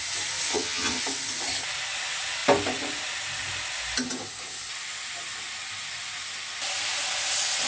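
Green cauliflower florets sizzling as they fry in oil in a metal kadai, with a spatula stirring them against the pan; a sharp knock about two and a half seconds in. The sizzle drops a little in the middle and grows louder again near the end.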